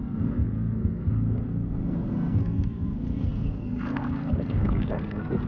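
Small boat engine running steadily with a low drone. From about three and a half seconds in, water splashes and knocks on top of it.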